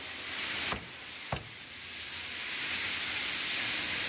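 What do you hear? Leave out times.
Plastic trunk trim panel being handled and pushed into place.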